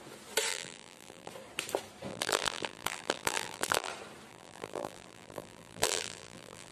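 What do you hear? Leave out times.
Stiff corrugated cardboard being rolled up and pressed by hand, giving irregular crackles, creaks and snaps as it bends.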